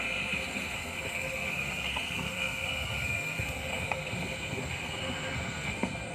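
OO gauge model steam locomotive and tender running slowly along the track: a steady high motor whine over a low rumble of the wheels on the rails, both fading away near the end.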